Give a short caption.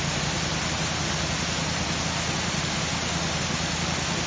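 Waterfall: creek water pouring steadily over a rock ledge, a loud, constant rush of white water.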